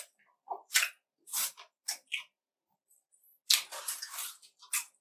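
Close-miked chewing of a fried chicken burger and French fries: short wet mouth clicks and crunches, with a denser run of crunching about three and a half seconds in.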